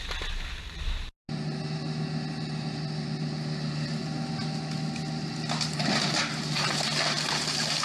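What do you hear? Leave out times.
Excavator engine running steadily.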